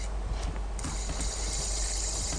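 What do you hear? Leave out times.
Plastic light-up fidget spinner whirring with a steady high-pitched hiss as it spins between the fingers, after a few handling clicks.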